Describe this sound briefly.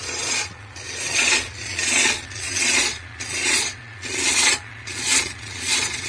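A hand-held gouge cutting a spindle spinning on a wood lathe, peeling off long shavings: a continuous scraping hiss.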